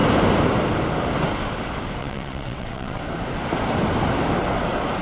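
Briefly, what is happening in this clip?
Surf washing onto the beach.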